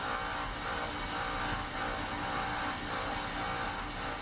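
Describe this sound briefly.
Small bench belt sander running with a steel lock pick held against its narrow abrasive belt, grinding the pick's edges round in a steady, unbroken grinding noise.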